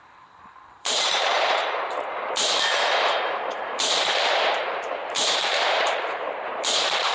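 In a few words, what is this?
rifle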